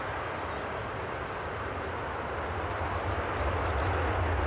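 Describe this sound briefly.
Jet airliner engine noise swelling steadily louder as an aircraft comes in on final approach.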